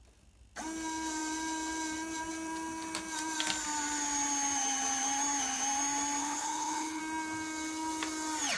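Electron electric retract actuator on a 1:5 scale Viggen main landing gear whining steadily as it drives the gear leg down. It starts about half a second in, dips slightly in pitch midway under load with a couple of clicks, and cuts off suddenly at the end of travel.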